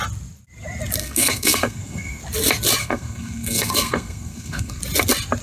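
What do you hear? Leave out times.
Kitchen knife chopping garlic chives on a wooden cutting board.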